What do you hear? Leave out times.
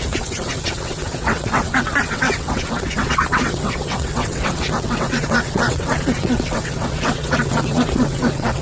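A flock of Muscovy and mallard-type ducks feeding from bowls of grain: a rapid, irregular clicking and dabbling of bills in the feed.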